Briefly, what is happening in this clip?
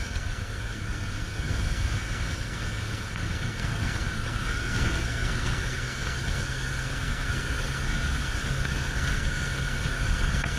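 Kawasaki Zephyr 750's air-cooled inline-four engine running steadily, heard from the rider's seat with wind rushing over the microphone.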